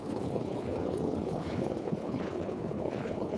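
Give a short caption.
Steady low rushing noise.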